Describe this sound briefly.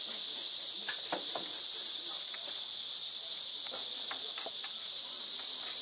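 Loud, steady, high-pitched insect chorus that drones on without a break.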